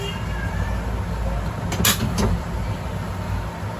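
Two sharp knocks about two seconds in: a loud one, then a fainter one a third of a second later. They sound over a steady low rumble of room noise.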